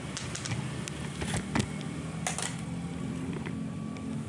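A steady low mechanical hum, with a few light clicks and knocks scattered through it.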